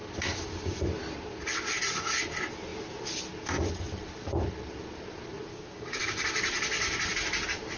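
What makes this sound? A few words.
paintbrush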